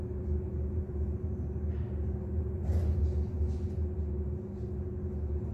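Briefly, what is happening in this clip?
Otis traction elevator.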